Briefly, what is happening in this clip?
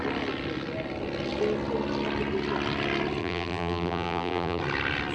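De Havilland Tiger Moth biplane's four-cylinder inverted inline engine and propeller in flight, running steadily with the engine note shifting in pitch as it flies aerobatics.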